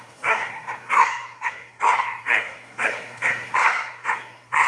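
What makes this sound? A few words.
dog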